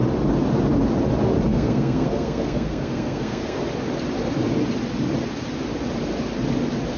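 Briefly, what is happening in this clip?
Thunderstorm.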